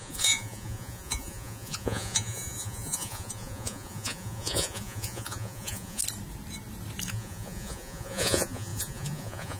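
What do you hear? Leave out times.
A person eating soup.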